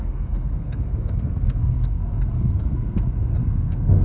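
Car running, heard from inside the cabin: a steady low engine and road rumble, with a faint regular ticking over it.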